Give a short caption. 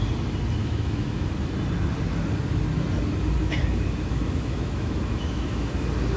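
Steady low background rumble.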